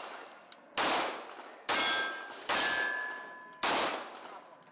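.45 ACP pistol firing four shots about a second apart, each report trailing off before the next. A steel target rings after some of the hits.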